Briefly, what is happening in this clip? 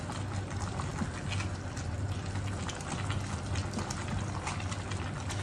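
Crab and prawn stew in coconut cream bubbling in a pan over a gas burner while a wooden spatula stirs it, over a steady low hum.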